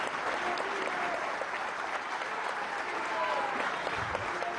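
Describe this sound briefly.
Sustained applause from a large audience of legislators and gallery spectators, steady throughout, with a few voices calling out within it.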